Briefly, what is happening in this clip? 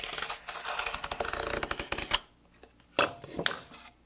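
Marking knife forged from a drill bit scoring a line across a wooden board along a straightedge.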